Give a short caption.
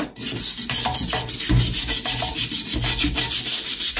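Heavy cast-iron hand-press frame knocked and shifted about in a plastic tub.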